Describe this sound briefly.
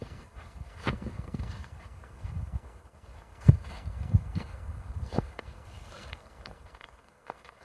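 Snow crunching and scraping in an irregular run of knocks as a long wooden stick is jabbed into the snow and boots tramp around, digging out a fire pit.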